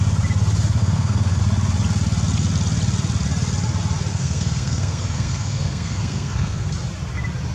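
A motor vehicle engine's low rumble with a fast, even pulse, loudest in the first few seconds and slowly fading, over a steady hiss.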